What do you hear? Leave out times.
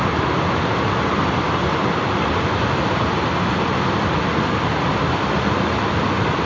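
Steady rush of water spilling over a small stone weir and flowing down a shallow channel.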